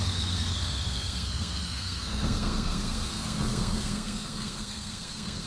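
Washing machine drum spinning down: a low rumble with a motor whine that slowly falls in pitch, fading over the last few seconds.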